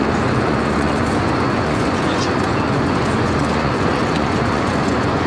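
Steady cabin noise of an Airbus A320 in flight, heard from a passenger seat: an even rush of engine and airflow noise, beginning to fade out at the very end.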